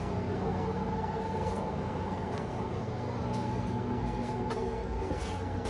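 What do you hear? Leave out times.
Steady machine hum with a thin whine running under it, broken by a few faint clicks and taps.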